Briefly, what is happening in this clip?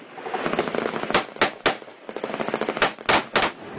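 Rifle and machine-gun fire in a firefight.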